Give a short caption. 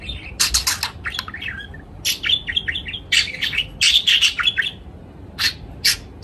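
Young male budgerigar warbling: a rapid, near-continuous string of short chirps, clicks and chattering notes, with a few brief pauses.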